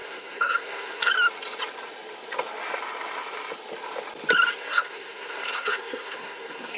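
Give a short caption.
Shower spray running steadily.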